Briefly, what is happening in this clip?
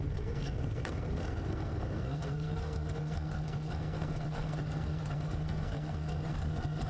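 Snowmobile engines idling with a wavering note.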